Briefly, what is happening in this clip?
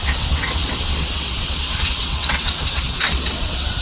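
Hand socket ratchet clicking faintly in short quick runs as the water pump bolts are tightened.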